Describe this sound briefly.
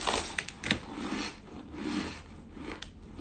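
Bites and chewing of a slab of snowy, frost-covered ice, crunching in quick irregular crackles throughout.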